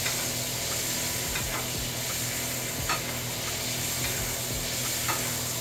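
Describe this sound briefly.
Filet mignon sizzling steadily in a hot pan, with a few faint clicks of a utensil against the pan and a steady low hum underneath.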